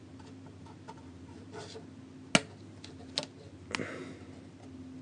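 A few sharp, light clicks of a plastic model-kit sprue and hobby nippers being handled, the loudest about two seconds in and two more in the following second and a half.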